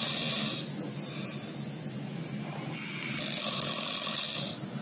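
A sleeping man's nasal snoring: two breathy snores about four seconds apart, the second longer and louder.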